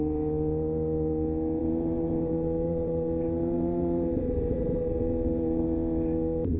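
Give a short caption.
Suzuki GSX-R 750 inline-four engine heard from the rider's seat, pulling away at low revs with its pitch wandering up and down.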